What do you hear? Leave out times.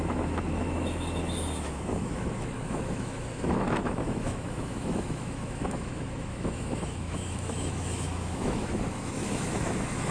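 Auto-rickshaw engine running steadily, with road noise from inside its open cabin while it drives through traffic.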